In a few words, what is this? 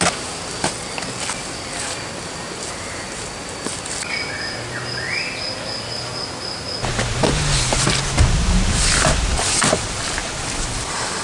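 knock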